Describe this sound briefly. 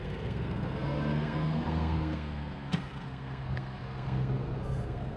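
Motor traffic passing on the road, heard over a steady low rumble from the ride.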